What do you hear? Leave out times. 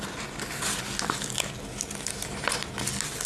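Paper stickers being peeled from their backing sheet and pressed down on paper by hand: rustling and crinkling with scattered sharp clicks and taps, over a steady low hum.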